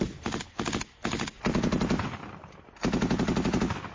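Heavy machine gun, a .50-calibre class belt-fed gun, firing a string of short rapid bursts. After a pause of about a second, one more burst comes about three seconds in.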